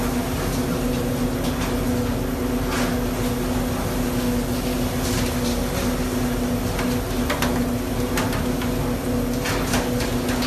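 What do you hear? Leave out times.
Steady drone of the fishing boat's engine and deck machinery: a constant hum with a firm steady tone.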